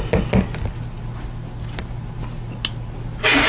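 Four quick, sharp clicks of a hard plastic card holder being handled and tapped as a trading card is put into it, then a few faint ticks and a short rushing sound near the end.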